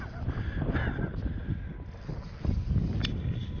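Wind buffeting the microphone as an uneven low rumble, with a sharp click about three seconds in.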